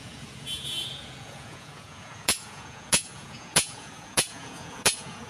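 Hammer striking a steel hole punch six times, about one blow every two-thirds of a second, each blow with a short metallic ring, punching a bolt hole through a block of layered tire rubber.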